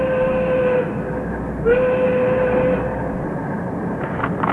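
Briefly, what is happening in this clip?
Two long, steady whistle-like tones.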